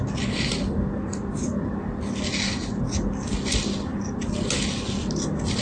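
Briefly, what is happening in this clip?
Kinetic sand being sliced with a thin knife blade: faint, crisp scraping strokes, about a dozen at an uneven pace.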